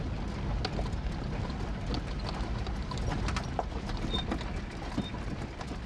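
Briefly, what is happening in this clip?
A 4x4 driving over a rocky dirt track, heard from inside the cab.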